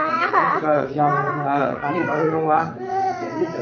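Men talking, their voices overlapping and rising and falling in pitch throughout.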